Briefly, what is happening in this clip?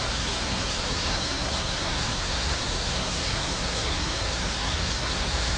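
Steady cockpit noise of a Boeing 737 MAX 8 climbing on autopilot: an even rush of airflow and air conditioning on the flight deck, with no separate events.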